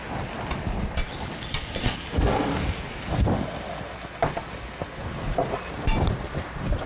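Metal spoon clinking and tapping against a metal muffin tin while filling biscuit-dough cups: scattered, irregular clinks and light knocks, the sharpest and most ringing about five and a half seconds in.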